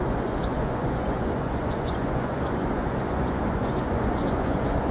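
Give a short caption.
Small birds chirping in many short, high notes over a steady low rumble and hiss from an Irish Rail 22000 class diesel multiple unit still far off down the line.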